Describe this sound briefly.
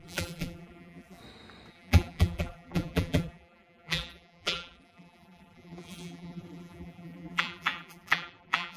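Chef's knife chopping garlic cloves on a wooden cutting board.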